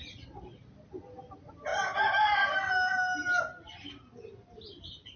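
A rooster crowing once: a single long call starting about one and a half seconds in, lasting under two seconds and falling off at the end.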